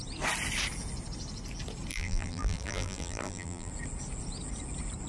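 Lakeside outdoor ambience: a steady high insect drone with scattered short bird chirps, and a brief rushing noise about half a second in.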